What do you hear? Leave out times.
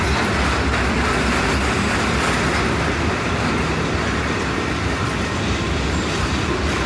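Freight train of autorack cars rolling slowly past, a steady rumble of steel wheels on the rails.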